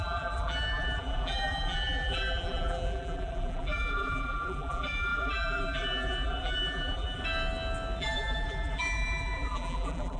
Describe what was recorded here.
Centre of the city, usually crowded. The recording done on a rainy day so the city life (noise) is less vivid than usual. Recorded on a Tascam DR-05 with Roland CS-10EM in-ear binaural microphones.